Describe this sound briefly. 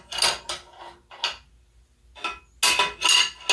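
Hand tools and steel parts clinking against a cast-iron drill press.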